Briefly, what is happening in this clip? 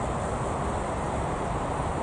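Boeing 767-300ER's jet engines on approach and landing.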